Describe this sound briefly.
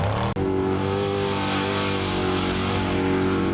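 Trophy Truck race engines revving hard as the trucks run past at speed, heard in a string of short cuts. The engine pitch swings up and down with throttle and passes.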